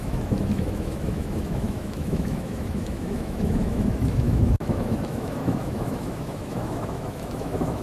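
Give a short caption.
Thunderstorm with steady falling water and rumbling thunder.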